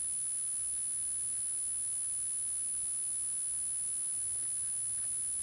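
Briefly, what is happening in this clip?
Steady low wind rumble on an outdoor microphone.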